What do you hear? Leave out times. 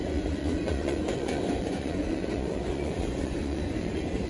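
Freight train cars rolling past, with a steady, continuous clatter of steel wheels over the rails.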